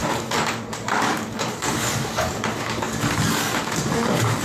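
Handling noises from packing styrofoam boxes: scattered small clicks and rustling, with one sharp knock about a second in.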